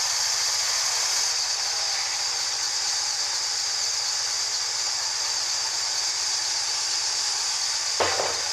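Large vertical band sawmill running steadily, its blade cutting a slab off a rain tree log with a loud high-pitched hiss. A single brief knock comes near the end.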